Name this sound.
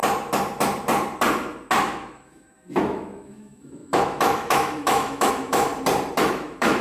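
drill and hammer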